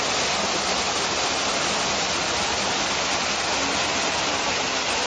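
Steady rushing of a small waterfall spilling down a rock face into a pool.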